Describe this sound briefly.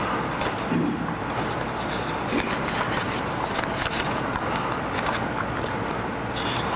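Audience applauding, a steady dense patter of many hands clapping.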